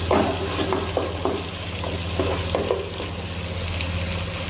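Onions, ginger-garlic paste and green chillies sizzling in hot oil in a deep pot, stirred with a wooden spatula in a series of short scraping strokes over a steady low hum. This is the sauté stage, cooking off the raw smell.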